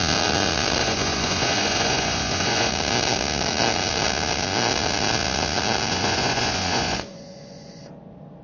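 MIG welding arc from an Eastwood MIG 175 gas-shielded welder running a bead: a steady, loud hissing crackle that cuts off abruptly about seven seconds in, followed by a brief fainter hiss.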